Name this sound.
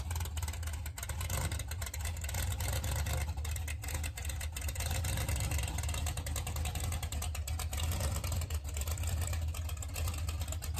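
truck engine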